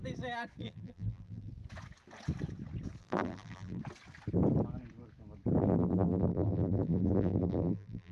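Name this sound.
fish splashing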